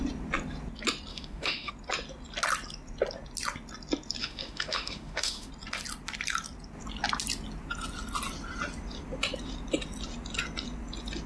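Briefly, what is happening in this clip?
Close-miked chewing of a bacon maple long john donut: a steady run of sharp, irregular clicks and crunches as the bite is worked in the mouth.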